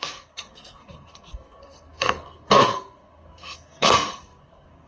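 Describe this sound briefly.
Tape being cut and pulled off a polystyrene foam packing box.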